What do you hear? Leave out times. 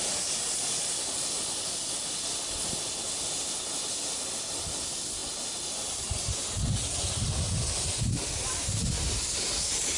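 Pop-up lawn sprinkler heads hissing as compressed air blows the remaining water out of the irrigation zone, sending out a fine mist.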